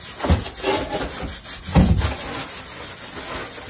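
Kitchen things being handled: a few knocks, the loudest about two seconds in, and the rustle of a plastic bag of frozen peas, over a steady hiss.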